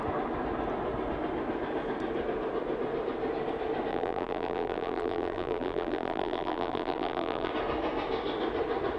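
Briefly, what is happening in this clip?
Narrow-gauge train running along the rails with a steady noise.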